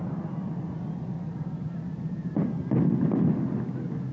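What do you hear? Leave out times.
Aerial fireworks shells bursting.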